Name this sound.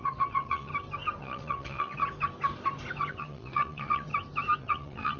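chicken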